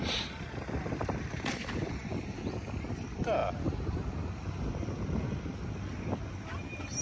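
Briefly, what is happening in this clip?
Wind buffeting the microphone.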